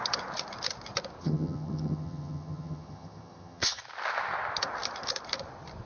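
Scoped bolt-action rifle fired from a bench: the rolling echo of a shot, then a second loud shot about three and a half seconds in. Each shot is followed by its echo and a few short sharp clicks.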